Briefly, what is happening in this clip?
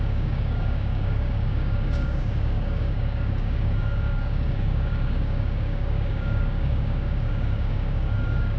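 Semi-truck backing up: its reverse alarm beeps at an even, repeating pace over the steady rumble of the diesel engine.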